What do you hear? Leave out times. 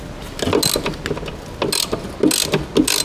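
Ratcheting 14 mm ring spanner working a bolt loose, clicking in short bursts on each back-swing, with small knocks of the spanner against the metal guard.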